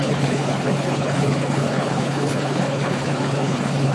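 Steady low hum inside a bus with its engine running, with a couple of faint clicks near the middle and the end.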